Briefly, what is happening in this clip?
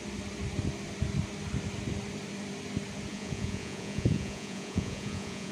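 A crayon drawn over paper in short strokes, tracing dotted lines.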